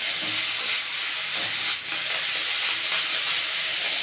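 Ponnanganni greens (dwarf copperleaf) sizzling steadily in a little oil in an aluminium kadai, stirred and tossed with a wooden spatula that scrapes against the pan.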